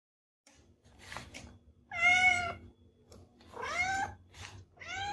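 Young cat meowing three times, each call rising then falling in pitch, the first the loudest.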